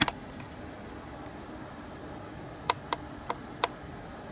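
Sharp clicks and light ticks from handling an infrared light and camcorder on a tripod: a couple of clicks right at the start as the light is switched, a few faint ticks about three seconds in, and a louder knock against the tripod near the end, over a low room hiss.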